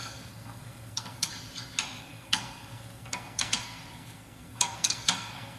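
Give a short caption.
Irregular sharp metallic clicks and clinks of wrenches working the guide-pin bolts of a rear brake caliper, some in quick clusters, several with a short ring.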